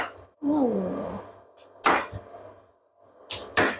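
Cleaver chopping down through crispy roast pork belly (siu yuk) onto a wooden chopping board: four sharp chops, one at the start, one about two seconds in and two close together near the end.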